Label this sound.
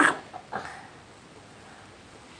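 whisper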